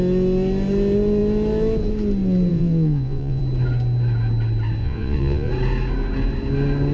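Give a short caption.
Honda Civic EG's B18C 1.8-litre DOHC VTEC four-cylinder engine running hard on a track lap, heard from inside the cabin.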